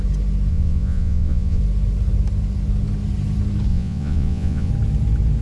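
Car driving slowly, a steady low engine and tyre rumble heard from inside the cabin, with a few faint small clicks.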